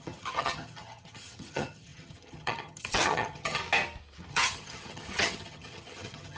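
Inflated latex twisting balloons rubbing against each other and the hands as a balloon flower is handled: a string of short, sharp crinkling noises, the loudest about two and a half seconds in.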